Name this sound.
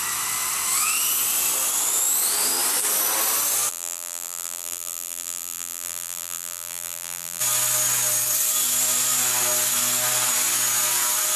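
RC helicopter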